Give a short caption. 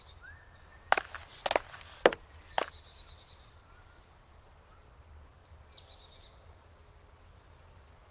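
Forest birds singing, with several falling whistles and a short trill.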